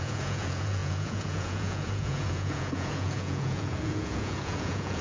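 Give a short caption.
Batter-coated stuffed bread sizzling steadily as it deep-fries in hot oil in a steel kadai, with a steady low hum underneath.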